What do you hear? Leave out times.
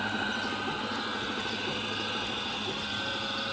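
Antique belt-driven line-shaft transmission and butter churn running steadily: flat belts turning pulleys and the churn's drive head.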